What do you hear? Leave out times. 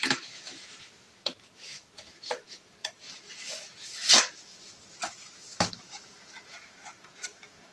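Paper and card being handled: photographs and art prints shuffled, slid and rustled, with a few sharp taps.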